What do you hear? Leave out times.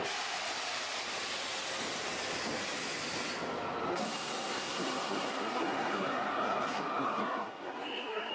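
Metro train arriving at an underground station: a steady rush of rail noise with faint falling whines as it slows.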